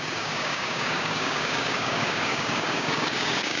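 Road traffic: a vehicle passing, heard as a steady rushing noise.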